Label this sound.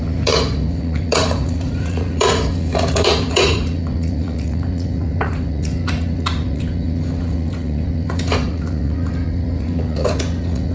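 dishes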